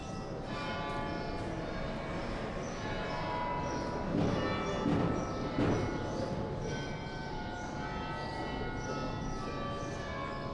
Paris, place des abesse
ambiance pendant le tournage de pigalle la nuit
Paris, France